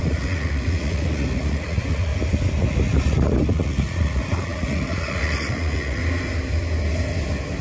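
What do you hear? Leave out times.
Jet airliner's engines running as it moves along the runway, over a steady rumble of wind on the microphone.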